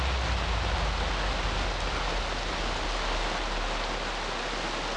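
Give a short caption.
Heavy rain falling steadily.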